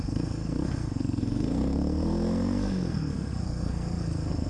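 Suzuki DR350SE's single-cylinder four-stroke engine running under way in first gear, the only gear it will engage. The revs climb steadily from about one and a half seconds in, then drop sharply near the three-second mark, and the engine runs on.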